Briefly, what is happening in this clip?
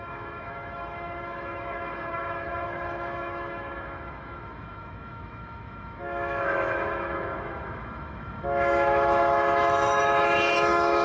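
Freight train's diesel locomotive air horn sounding several tones at once in four blasts for the crossing.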